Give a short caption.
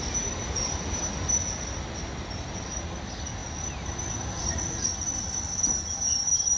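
Railway passenger coaches rolling slowly past with a low rumble and a steady high-pitched wheel squeal.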